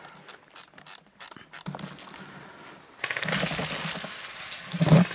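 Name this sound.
airsoft gun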